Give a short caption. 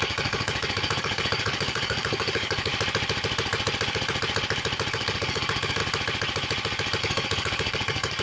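Single-cylinder 1944 J.A.P. Model 3 stationary engine running steadily after its first start following restoration, its exhaust firing in a rapid, even beat that briefly dips a couple of times; it runs rough, not particularly well, with its tuning not yet sorted.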